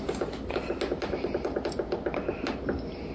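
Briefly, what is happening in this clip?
Rotary control dial of a Ninja Foodi multi-cooker clicking through its detents as the pressure-cooking time is dialled up.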